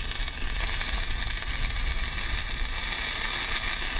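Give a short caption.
Stick-welding arc with a 6010 electrode, crackling steadily as a bead is run.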